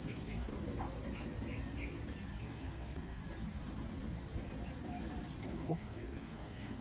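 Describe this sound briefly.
Steady, high-pitched chorus of crickets, unbroken throughout, over a low background rumble.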